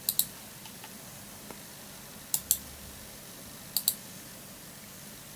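Computer mouse buttons clicking: three quick double clicks, each a press and release, spaced about one and a half seconds apart, with a faint tick near the end.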